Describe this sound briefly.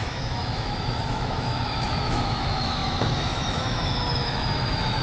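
Model train running on the layout's track: a steady running noise with several thin, high whines that slide slowly down in pitch.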